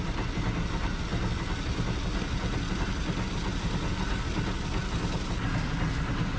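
Fire engine's pump engine running steadily, with the hiss of a fire hose jet spraying water onto boots and the wet road.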